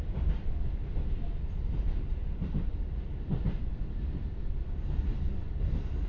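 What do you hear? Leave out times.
Inside a KiHa 150 diesel railcar running on jointed rail: a steady low rumble of wheels and running gear, with irregular knocks from rail joints, as the car slows from about 55 to under 50 km/h.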